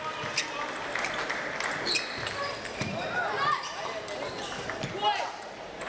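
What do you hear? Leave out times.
Table tennis rally: the ball clicks sharply off bats and table again and again, over the steady chatter of voices in a busy sports hall.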